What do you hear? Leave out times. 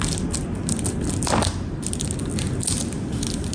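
Plastic shrink wrap crinkling on a boxed coffee grinder as it is handled and unwrapped, with scattered sharp clicks and taps of the box on a rubber mat.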